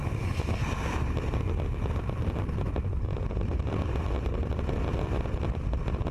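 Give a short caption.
Steady, loud rush of wind and aircraft engine noise at an open jump-plane door, heavy in the low end.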